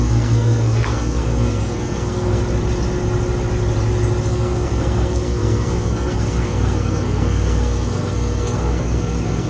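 Steady low hum with a soft hiss from running aquarium equipment, the air-driven sponge filter bubbling in the tank.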